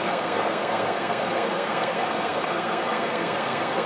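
A steady hiss of rushing air or gas.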